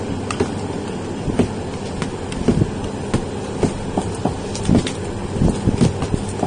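A toddler's shoe kicked against a hard floor: irregular thumps and taps, about one or two a second, over a steady low background hum.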